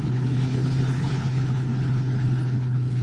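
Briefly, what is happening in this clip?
Toyota AE86 Sprinter Trueno's turbocharged 4A-GE four-cylinder engine heard from inside the cabin while driving, a steady drone over tyre and road noise.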